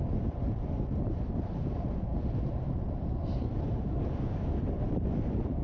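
Wind buffeting the microphone on a moving bicycle: a steady low rumble.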